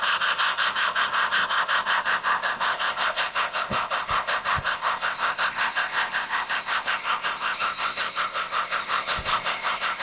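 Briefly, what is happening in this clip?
On30 model steam locomotive running with steam sound.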